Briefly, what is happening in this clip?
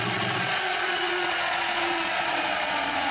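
DMC2 CNC mill's spindle driving a 6 mm end mill through 6061-T6 aluminium with coolant spraying.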